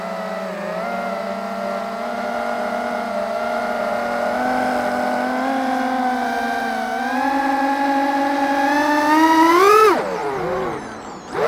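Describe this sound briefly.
FPV quadcopter's electric motors whining as heard from the onboard camera. The pitch climbs slowly.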